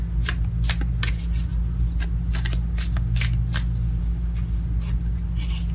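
Oracle cards being shuffled by hand: a string of crisp card clicks and slaps for about four seconds, then a soft rustle near the end.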